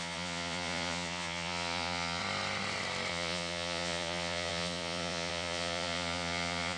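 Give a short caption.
Engine brush cutter running hard, its pitch rising and falling over and over as the line or blade swings through the grass and weeds.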